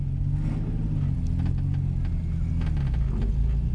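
The 1983 Porsche 911 Turbo's 3.3-litre single-turbo flat-six running at low, fairly steady revs, heard from inside the stripped race-car cabin while rolling slowly.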